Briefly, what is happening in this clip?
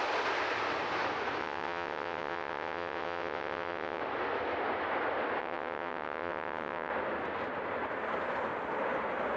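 Four-engined Boeing 747-400 freighter's jet engines on final approach and landing.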